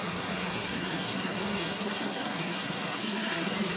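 Small petrol engines of Disneyland Paris Autopia cars, running as a steady low drone.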